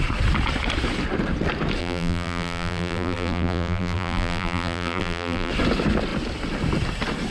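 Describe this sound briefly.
Wind buffeting a helmet-mounted action-camera microphone over the steady rumble of an NS Define enduro mountain bike riding down a dirt trail, with frequent short rattles and knocks from the bike as its tyres go over rough ground.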